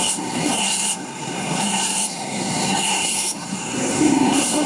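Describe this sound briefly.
Electric nail drill with a grinding bit running against the nail, a steady motor whine over the fan noise of a nail dust extractor.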